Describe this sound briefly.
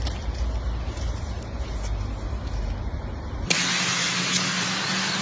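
A low hum.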